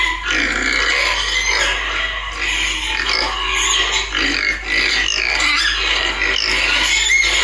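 A group of young domestic pigs grunting and squealing, many calls overlapping in a steady jumble, with a few higher squeals near the end.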